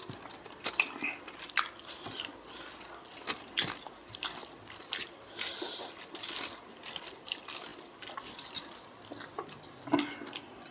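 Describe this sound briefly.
Close-miked eating by hand: wet chewing and lip smacks with many short, irregular clicks, and fingers squishing curry-soaked rice against an aluminium-foil sheet.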